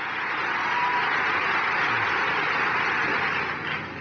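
Large audience applauding, a steady wash of clapping that fades in at the start and dies down near the end.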